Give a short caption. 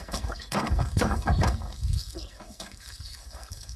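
A thin stream of water from a garden hose trickling and splashing onto bare feet and a wet towel on a plastic tarp, with irregular drips and spatters.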